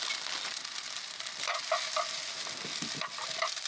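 Green tea soba (cha soba) noodles sizzling as they are stir-fried in an oiled frying pan. A cooking utensil clicks and scrapes against the pan several times as the noodles are tossed.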